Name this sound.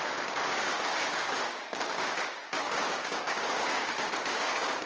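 firecracker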